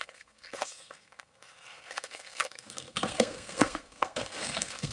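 Plastic packaging crinkling in irregular crackles, sparse at first and busier in the second half, as a laptop power adapter and its cord are handled and unwrapped.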